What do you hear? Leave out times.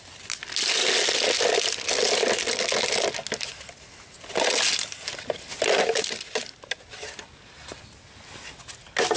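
Leaves and dry forest litter rustling and crunching under a person's hands, in several bursts with pauses.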